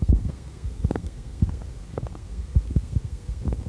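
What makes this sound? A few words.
microphone noise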